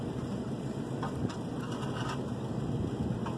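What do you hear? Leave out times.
Light metallic knocks and scrapes as a new tube-type heat exchanger is slid into a rooftop gas furnace unit, over a steady low mechanical rumble.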